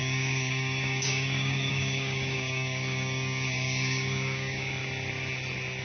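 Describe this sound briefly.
A steady low hum with a stack of even overtones, like an electrical or small-motor drone.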